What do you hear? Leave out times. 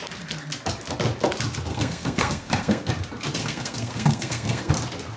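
Appenzeller Sennenhund puppies play-fighting on a laminate floor: a busy run of scuffling and clicking, mixed with short puppy growls and whines.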